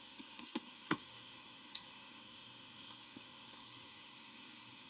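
Scattered clicks of a computer keyboard and mouse as code is typed and a line selected: about eight sharp clicks, the two loudest about one and two seconds in, over a faint steady hiss and hum.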